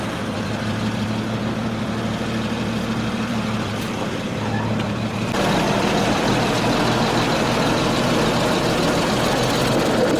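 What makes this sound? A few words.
tractor engine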